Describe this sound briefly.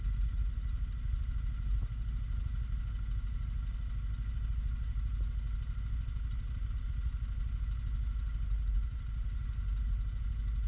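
CFMOTO CForce ATV engine running steadily at low speed on a rough, rocky descent.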